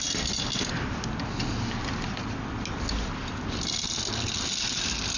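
Handling noise from a pan of trout pellets in water being set up to boil: a few clicks and rustles at first, then a longer hissy, crackly rush of noise about four seconds in.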